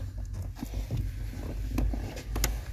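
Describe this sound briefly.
Scattered rubbing, scraping and a few light clicks of plastic parts being handled: a brake light switch being pushed by hand into its mount on the brake pedal bracket without going in, over a low steady rumble.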